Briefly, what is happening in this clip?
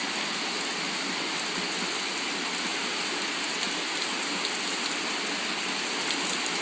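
Steady rain falling on a wooden deck and the trees beyond, with scattered sharper drop clicks.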